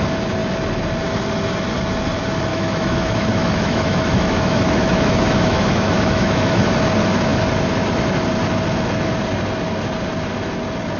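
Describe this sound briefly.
Helicopter cabin noise in flight.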